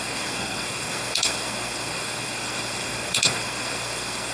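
Two computer mouse clicks about two seconds apart, each a quick press-and-release pair of sharp ticks, against near silence.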